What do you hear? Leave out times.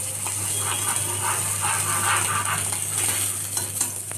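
Fish pieces sizzling in hot mustard oil in an iron kadai, with a flat metal spatula scraping and clicking against the pan as the fish are pressed and moved.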